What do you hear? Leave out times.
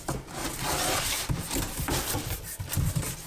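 Cardboard box being opened by hand: flaps scraping and knocking, with the crinkle of the plastic bag wrapped around the helmet inside.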